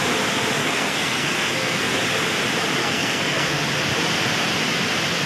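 Indoor waterfall: water falling from several storeys high in a steady, even rush.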